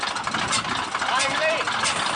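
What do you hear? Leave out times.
DHC-2 Beaver floatplane's nine-cylinder Pratt & Whitney R-985 radial engine running with a lumpy, pulsing beat.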